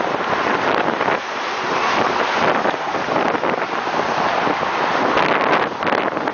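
Wind buffeting the microphone over the steady noise of car traffic passing close by in the adjacent lanes.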